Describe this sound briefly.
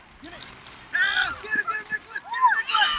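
Several voices shouting on a football field as a play runs, with high, pitch-bending calls.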